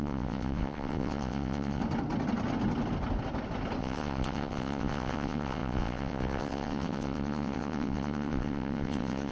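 Lightning Racer wooden roller coaster train running on its wooden track: a steady low rumble of the wheels, with many irregular clacks and rattles from the track and cars.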